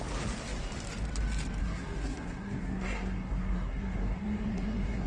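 Steady low rumble of vehicle traffic, with a short toot about three seconds in.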